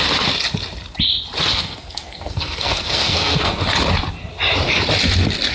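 Irregular rustling and scuffing with a few soft bumps, from bodies moving on bedding and the phone being handled.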